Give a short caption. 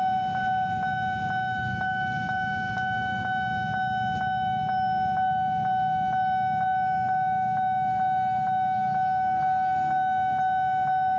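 Railway level-crossing warning alarm sounding one steady, unbroken tone, over the low running of a crowd of motorcycle engines idling at the crossing.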